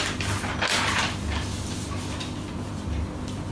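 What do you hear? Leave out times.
Sheets of paper rustling as a stack is handled and leafed through.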